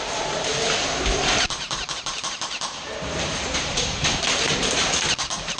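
Airsoft rifle fire: two bursts of rapid sharp shots, about one and a half seconds in and again from about four seconds in, with BBs cracking against the plywood and metal close by.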